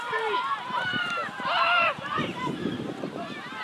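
Many overlapping voices shouting and calling out as the ball is run in a schoolboy rugby match, growing loudest just under two seconds in.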